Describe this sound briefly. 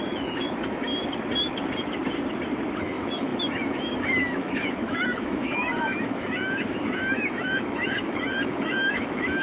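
A flock of gulls calling.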